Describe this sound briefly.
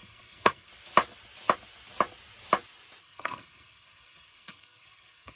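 Knife chopping on a cutting board.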